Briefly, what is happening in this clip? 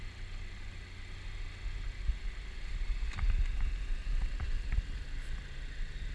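Small boat underway: a steady low engine rumble mixed with wind buffeting the microphone.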